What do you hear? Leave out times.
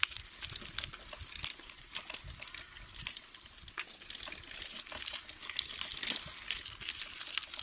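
Road traffic at night.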